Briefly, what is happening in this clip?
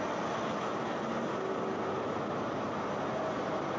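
InterCity 125 high-speed train running slowly into the station and coming to a stand, with the rear diesel power car's engine running loudly as it comes alongside.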